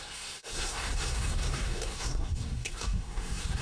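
Metal spatula stirring and scraping a frying masala paste in an aluminium kadai, with sizzling and a few sharp clinks of the spatula against the pan. After about a second, wind rumbles on the microphone.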